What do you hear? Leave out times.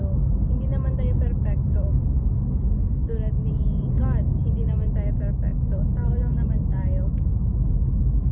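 A woman talking inside a moving car, over the car cabin's steady low rumble of road and engine noise while driving.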